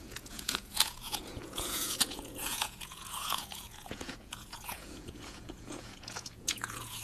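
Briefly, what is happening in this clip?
Biting and chewing peeled raw fruit.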